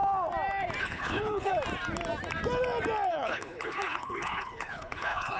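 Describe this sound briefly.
Overlapping shouting voices from the players in a rugby ruck.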